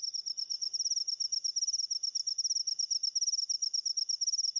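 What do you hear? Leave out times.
Crickets chirping in a steady, fast, high-pitched trill.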